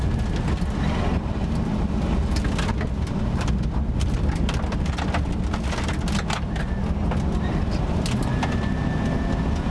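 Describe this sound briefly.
Subaru Impreza GC8 rally car at full effort on a gravel stage, heard from inside the cabin: the engine rises in pitch again and again as it pulls through the gears. Loose gravel clatters against the underside throughout.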